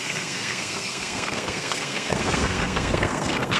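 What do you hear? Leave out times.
Wind buffeting the microphone over the steady rush of a motorboat under way across open sea.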